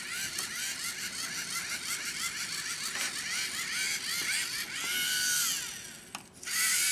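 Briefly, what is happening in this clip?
LEGO Mindstorms NXT robot's small electric motors whirring with a high-pitched whine. Through the long middle stretch the whine breaks into a rapid, stuttering run of short pulses as the robot line-follows, steering left and right by its light sensor over black and white.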